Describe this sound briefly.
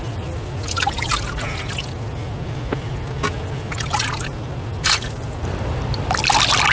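Water dripping and trickling back into a plastic tub of rinse water as a wet wool skein is lifted out and twisted to wring it.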